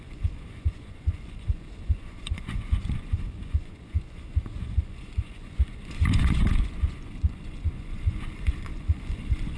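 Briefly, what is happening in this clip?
Mountain bike rolling down a bumpy dirt singletrack, with frequent short knocks and rattles from the bike and camera mount as the wheels hit the trail's bumps.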